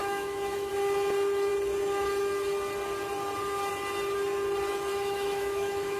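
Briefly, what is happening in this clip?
Multi-spindle CNC wood carving router running, its spindle motors giving a steady high-pitched whine while the bits carve wooden relief panels. The pitch holds constant throughout, with the level dipping slightly now and then.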